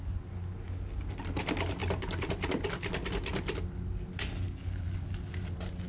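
Polishing-compound bottles handled at the detailing cart, as compound goes onto a rotary polisher's wool pad. There is a burst of rapid clicking and rattling for about two seconds, then a single sharp click, over a steady low hum.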